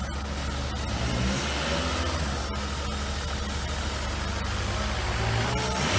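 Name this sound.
forklift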